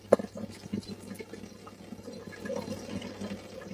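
A thin stream of tap water trickling from a kitchen faucet into a sink, with a couple of sharp clicks in the first half second.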